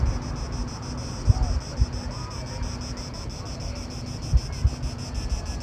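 Cicadas buzzing in a high, rapidly pulsing chorus, with a few bumps of wind on the microphone.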